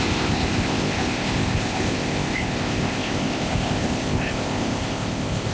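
Steady rush of the Wata-ga-taki waterfall: an even roar of falling water with a deep rumble underneath.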